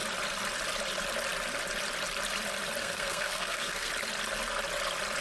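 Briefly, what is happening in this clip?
Steady, unbroken running-water sound like a stream, holding one level throughout. It is the masking track of a subliminal recording, with the affirmations embedded beneath it.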